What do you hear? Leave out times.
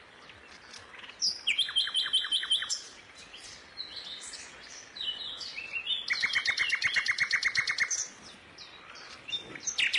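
A songbird singing.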